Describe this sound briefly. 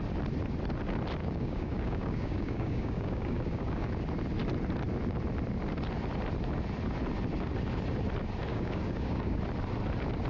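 Shatabdi Express passenger train running at speed: a steady rumble and rush of the coach on the track, with wind buffeting the microphone.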